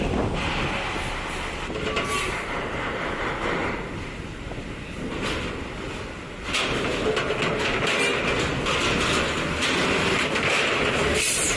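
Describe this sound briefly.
Large coach buses driving past at close range: steady heavy engine and tyre noise broken by many sharp knocks and clanks.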